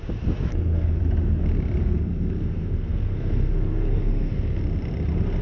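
Sport-fishing boat's engines running with a steady low rumble, wind buffeting the microphone over it.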